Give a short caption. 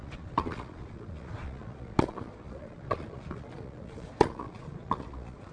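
Tennis rally on a clay court.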